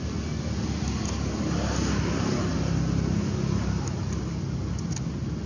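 Low rumble of a passing motor vehicle, swelling about one and a half to three and a half seconds in and then easing off, with a few faint sharp clicks.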